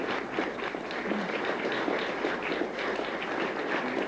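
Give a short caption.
An audience in a room applauding.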